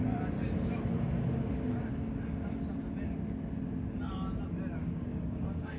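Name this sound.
bus engine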